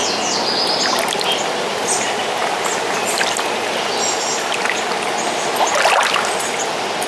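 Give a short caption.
Small waves lapping and splashing against a shoreline, with irregular splashes.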